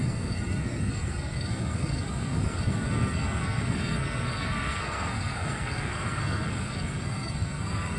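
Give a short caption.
Cessna Citation 560 XL's twin turbofan engines running steadily at idle as the jet holds lined up on the runway, a continuous low rumble.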